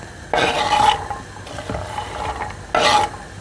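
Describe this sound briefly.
Knife or spatula scraping diced onion and carrot off a wooden cutting board into a frying pan, in a series of irregular strokes.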